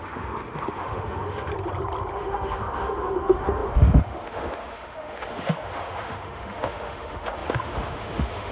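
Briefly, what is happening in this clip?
Pool water splashing and churning as a swimmer does front crawl close by, with short sharp splashes from the arm strokes and kicks.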